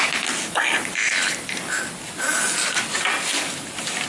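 A toddler eating macaroni by hand from a plastic container: a few sharp clicks and taps, the loudest just after the start and another about three seconds in, with soft mouth noises and faint murmurs between them.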